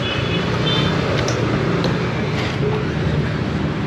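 Petrol being pumped from a station dispenser into a scooter's fuel tank: a steady hiss over a low hum, with a few faint high tones about a second in.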